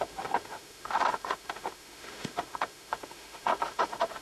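Glove box liner being worked into the dash opening by hand: a run of irregular clicks, taps and knocks as the panel bumps and scrapes against the dash edges, busiest about a second in and again near the end.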